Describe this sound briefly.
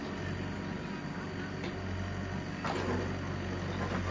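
Doosan DX55W wheeled mini excavator's diesel engine running steadily as it works. Over it comes repeated clattering and crunching as the bucket scrapes into a pile of broken brick and stone, and as the rubble tumbles into a steel dump-truck bed.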